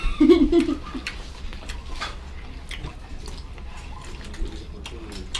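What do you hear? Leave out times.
Eating sounds close to the microphone: chewing and lip smacking, many short wet clicks one after another.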